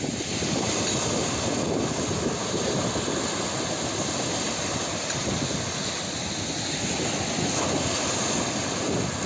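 Surf washing onto a sandy beach, mixed with wind buffeting the microphone in an uneven rumble.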